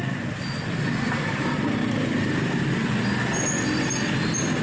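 Roadside street noise of passing traffic and motorbikes, steady throughout, mixed with the sizzle of samosas deep-frying in a large iron kadai of hot oil.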